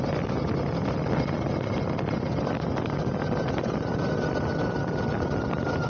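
Motorcycle engine running steadily while riding, with wind noise on the microphone. A faint whine that slowly falls in pitch comes in about halfway.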